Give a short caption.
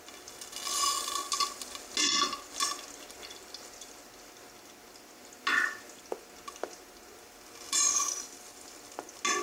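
Popcorn kernels popping in a covered pan with a glass lid.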